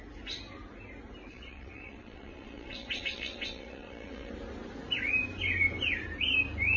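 Caged pancawarna songbird singing: a sharp chirp, a quick rattle of clicking notes about two and a half seconds in, then a loud phrase of five quick rising-and-falling whistled notes in the second half.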